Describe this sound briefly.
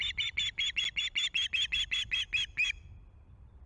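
Osprey calling.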